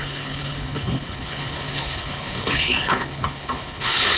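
Socket, extension and ratchet handled while tightening radiator hose clamps: a few light clicks and one sharp metal clack about three seconds in, then a short rasping burst of ratcheting near the end, over a steady low hum.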